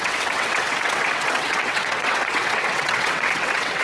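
Audience applauding steadily, a dense patter of many hands clapping, for a place winner being called to the stage.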